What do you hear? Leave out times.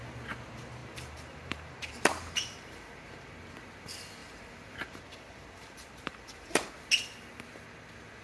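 Tennis ball impacts of racket hits and bounces during backhand practice on a hard court.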